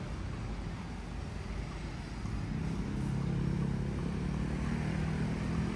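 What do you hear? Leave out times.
Road traffic with motorcycles passing close by, their engines swelling and fading one after another over a steady background of traffic noise.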